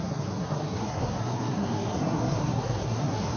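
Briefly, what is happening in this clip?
Steady low rumble of a distant engine, growing gradually louder.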